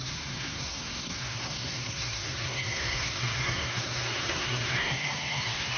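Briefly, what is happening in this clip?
Steam locomotive K 153 standing in steam, hissing steadily over a low constant hum.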